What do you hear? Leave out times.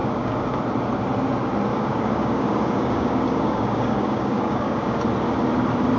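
A vehicle's engine running, heard from inside the cabin while driving, with rain on the windscreen.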